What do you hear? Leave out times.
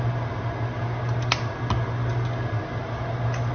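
A handful of scattered light clicks and taps from a utensil against a stainless steel mixing bowl as potato filling is stirred, over a steady low hum.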